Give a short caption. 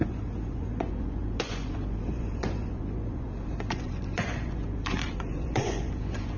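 Plastic lid of a Sistema microwave rice steamer being fitted and pressed into place: a series of irregular sharp plastic clicks and knocks over a steady low hum.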